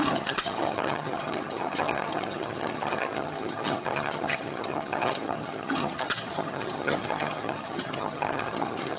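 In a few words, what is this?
stationary engine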